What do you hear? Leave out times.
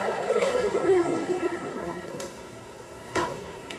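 Lathe spindle drive running with a steady whine.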